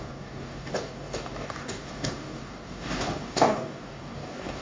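Marker pen writing on a clear plastic container lid: a string of short, irregular scratching and squeaking strokes, with a louder stroke about three and a half seconds in.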